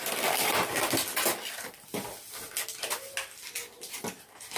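Eating baklava: a fork clicking and scraping in a paper dessert cup, with chewing and mouth noises. Short irregular clicks come thickly at first, then thin out.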